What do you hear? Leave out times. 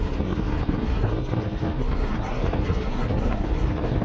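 Wind rushing over the microphone in a steady, loud roar of noise, as on a motorcycle moving at road speed.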